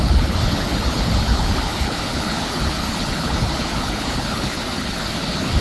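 Wind rumbling unevenly on the microphone over a steady, even rushing hiss.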